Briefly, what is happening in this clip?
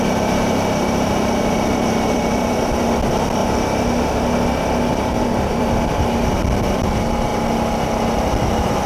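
Suzuki DL650 V-Strom motorcycle's V-twin engine running steadily at cruising speed, with road and wind noise.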